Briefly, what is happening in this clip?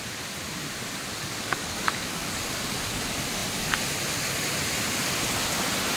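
Waterfall and rock cascades rushing steadily, a dense wash of falling water that gradually grows louder.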